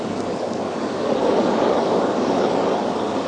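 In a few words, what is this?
ocean waves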